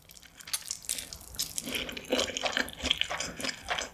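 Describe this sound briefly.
Close-miked slurping and chewing of saucy spicy cheese stir-fried ramyeon noodles: a dense run of wet, sticky mouth clicks and smacks.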